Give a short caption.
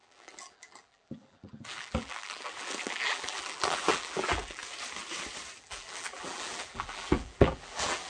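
Plastic bubble wrap crinkling and rustling as it is pulled off a cardboard box, full of small crackles.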